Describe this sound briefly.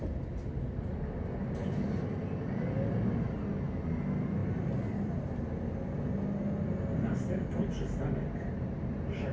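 Cabin sound of a 2007 Solaris Urbino 12 III city bus under way: its DAF PR183 diesel engine running through the ZF six-speed automatic gearbox, with steady tyre and road noise.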